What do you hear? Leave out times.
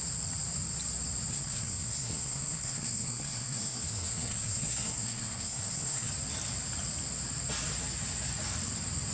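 Steady high-pitched insect drone over a low background rumble.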